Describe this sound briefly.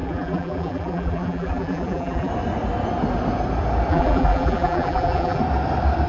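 CTrain light-rail train running past.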